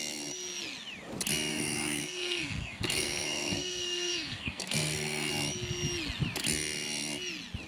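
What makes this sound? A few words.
power tool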